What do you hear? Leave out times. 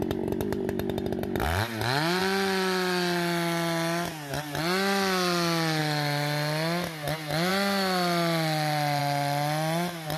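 Husqvarna 281 XP two-stroke chainsaw ripping lengthwise through a log at high revs.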